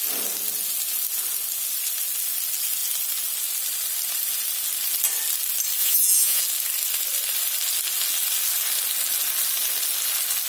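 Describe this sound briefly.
Potato and capsicum sabzi sizzling steadily in a metal kadhai, with a few sharp clicks.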